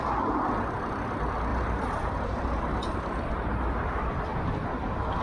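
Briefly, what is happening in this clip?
Steady riding noise from a moving bicycle picked up by an action camera's microphone: wind rush and a low rumble of tyres rolling on asphalt.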